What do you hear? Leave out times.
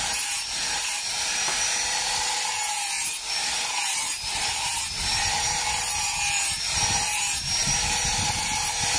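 Electric angle grinder with a sanding flap disc grinding a steel hoe blade. The motor whine sags each time the disc is pressed onto the metal and climbs back as it eases off, over and over, with a rasping scrub of abrasive on steel.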